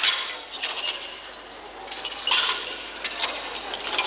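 Clattering and scraping of stage props being handled and shifted, with sharp knocks at the start and about two and a half seconds in.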